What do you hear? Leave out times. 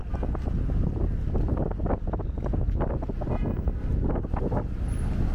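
Busy downtown street ambience: wind buffeting the microphone as a steady low rumble, with traffic and passing voices in the background.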